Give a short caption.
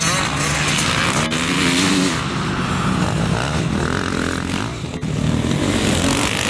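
Motocross dirt bike engines revving around a dirt track, their pitch rising and falling again and again as the riders open and close the throttle and shift.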